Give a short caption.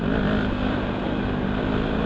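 Dirt bike engine heard from the rider's helmet camera, running steadily along a trail with the revs rising and falling.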